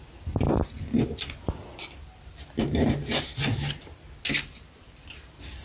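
Small collectible cards being set down and slid on a wooden tabletop: a scattering of short, light taps and scrapes, the loudest about half a second in.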